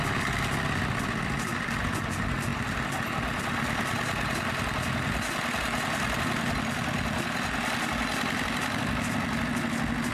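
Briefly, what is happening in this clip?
Single-cylinder diesel engines of several two-wheel walking tractors, Kubota ZT120 type, running together with a steady, rapid low pulse as they haul loaded trailers of rice sacks.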